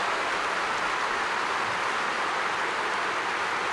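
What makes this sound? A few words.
crowd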